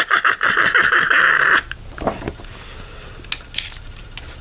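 Comic book pages rustling and crinkling for about two seconds as the book is handled and a page turned, followed by a few faint clicks and taps.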